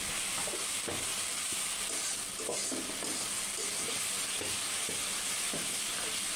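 Onion-and-spice masala frying in a steel karahi, sizzling steadily while a steel spoon stirs and scrapes it, with scattered clinks of the spoon against the pan. A low thump right at the start.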